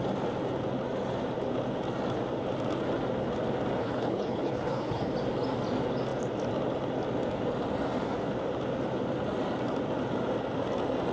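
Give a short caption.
Steady low engine hum and tyre noise of a car driving slowly, heard from inside the cabin.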